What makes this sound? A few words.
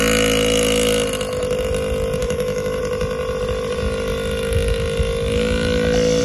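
dirt bike engine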